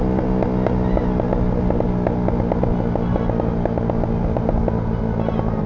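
Honda Sonic 150R single-cylinder motorcycle engine running on the move with a steady drone, its exhaust popping and crackling irregularly several times a second. The popping is the result of the O2 sensor being disconnected.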